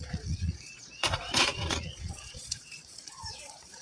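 Metal cookware and utensils clinking and rattling at the frying pan, with two sharp knocks about one and a half seconds in.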